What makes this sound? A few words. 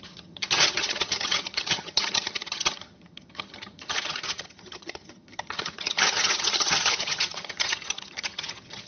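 plastic packaging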